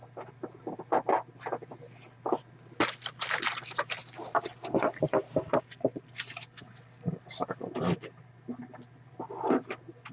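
Irregular rustling, clicking and tapping of trading cards being handled and put away into a sorting box, with one sharper knock near the end, over a faint steady low hum.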